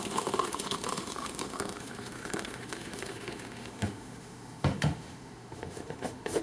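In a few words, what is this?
pouring liquid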